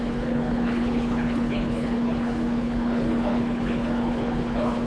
Willy-Brandt-Platz, Erfurt, Germany - Erfurt tram station ambience 2
Glides of tram wheels and people.
Recording gear: Zoom F4 field recorder, LOM MikroUsi Pro.